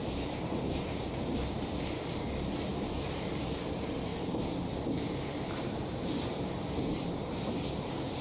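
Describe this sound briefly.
Chalkboard duster wiping chalk off a blackboard in quick, evenly repeated back-and-forth strokes.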